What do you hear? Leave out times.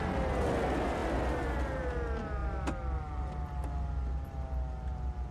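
Several vehicle sirens winding down together, their pitches sliding slowly lower and fading.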